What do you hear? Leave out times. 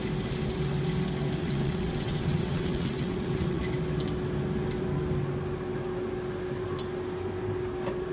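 Giesen W15 coffee roaster's cooling tray running: a steady hum with a rushing air noise as the cooling fan draws air through the perforated tray and the stirring arms sweep the roasted beans out into the bin.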